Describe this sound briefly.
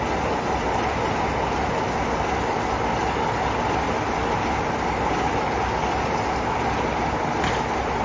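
Class 33 diesel-electric locomotive's Sulzer eight-cylinder engine idling steadily while standing at the platform.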